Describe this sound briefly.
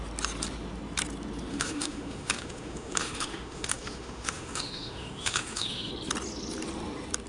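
A wooden whirligig's propeller-driven linkage clicking and knocking as it is turned by hand.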